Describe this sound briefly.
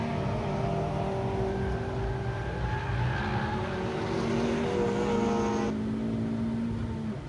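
Honda Civic Type R engine pulling hard on a race track.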